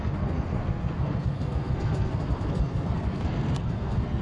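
Motorcycles and other vehicles in heavy city traffic running close by, a steady low rumble, with one sharp click a little before the end.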